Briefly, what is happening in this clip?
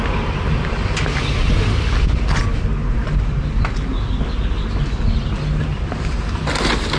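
Street ambience with a steady low rumble, broken by scattered short knocks and clatters as curbside junk is handled.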